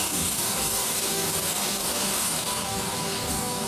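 Large log band saw running: a steady hiss with several steady humming tones underneath, the hiss easing a little after about three seconds.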